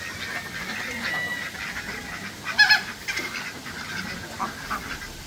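A single loud, short animal call about two and a half seconds in, with a few fainter calls before and after it over steady background noise.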